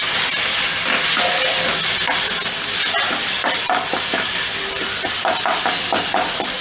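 Green chili and ginger-garlic paste sizzling in hot oil in a non-stick frying pan while a plastic spoon stirs it. Sharp taps and scrapes of the spoon against the pan come through the steady sizzle, mostly in the second half.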